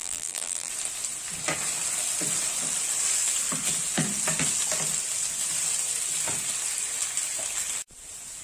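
Diced onion sizzling steadily in olive oil in a nonstick frying pan, being sweated soft, while a wooden spoon stirs it and scrapes the pan several times. The sound cuts out for an instant near the end.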